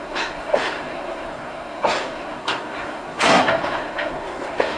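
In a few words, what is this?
train wheels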